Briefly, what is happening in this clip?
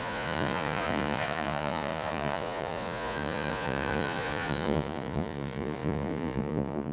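A train passing at speed.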